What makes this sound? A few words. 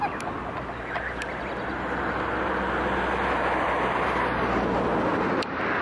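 goose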